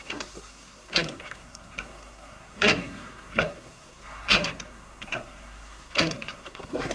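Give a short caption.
River water splashing and gurgling in irregular bursts as a diver in standard hard-hat diving dress climbs down into it and his exhaust air bubbles up and breaks at the surface.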